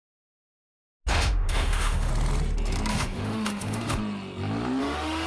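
After about a second of silence, a motorcycle engine sound starts with a loud low rumble and a few sharp clicks, then revs with its pitch rising and falling several times.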